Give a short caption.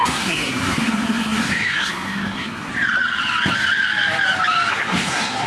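A rally car driven hard through tight turns. The engine revs rise and fall again and again as the driver lifts off and gets back on the throttle. The tyres squeal in slides several times.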